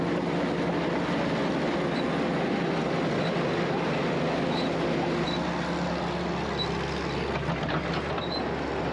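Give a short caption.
1950s Caterpillar D6 crawler dozer's diesel engine running steadily as the machine crawls along on its steel tracks, with occasional short high squeaks.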